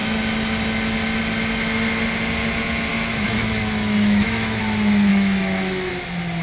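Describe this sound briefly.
Onboard sound of a Radical SR1 race car's motorcycle-derived four-cylinder engine at high revs.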